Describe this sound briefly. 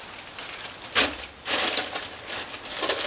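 Plastic packaging of a drop sheet crinkling and rustling in short bursts as it is handled and pushed into a drawer, with a couple of sharp clicks.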